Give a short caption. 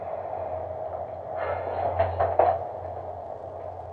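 Steady low electrical hum inside the centrifuge gondola.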